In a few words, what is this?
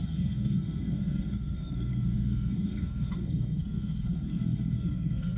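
ship engine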